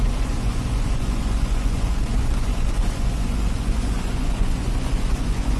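Diesel engine of a TSRTC PalleVelugu bus running loud and steady under way, heard from inside the cab.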